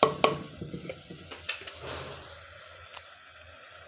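Onion, tomato and spice masala frying and sizzling in oil in a pot just after a little water was added. Two sharp knocks in the first half second, then a few lighter clicks over the steady sizzle.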